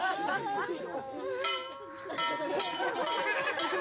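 Overlapping chatter of children and adults, with a run of about five short metallic clinks, each ringing briefly, about half a second apart in the second half.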